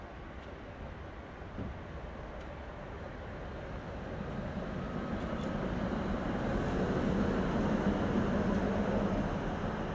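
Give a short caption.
A tram passing on street rails.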